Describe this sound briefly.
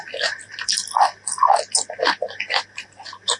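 Close-miked biting and chewing of juicy fresh fruit: many crisp crunches and wet mouth sounds.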